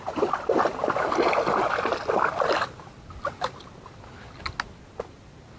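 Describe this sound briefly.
A dog wading and splashing through shallow pond water.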